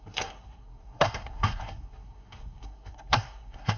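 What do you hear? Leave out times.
Plastic snap-in clips of an Acer laptop's top case clicking and popping loose as the case is pried apart from the bottom case, in irregular clicks.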